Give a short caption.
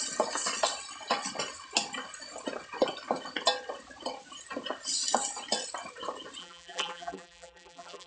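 A spatula scraping and knocking against a metal wok over and over as fried rice is stirred and tossed, over a low frying sizzle.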